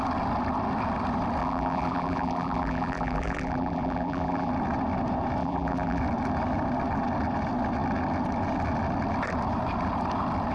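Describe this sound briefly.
A motor vehicle's engine runs steadily at low speed, with road and wind noise, unbroken throughout.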